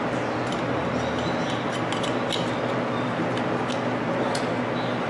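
Light plastic clicks and taps as a microwave oven's high-voltage capacitor is handled, over a steady background hiss; one sharper click about two and a half seconds in.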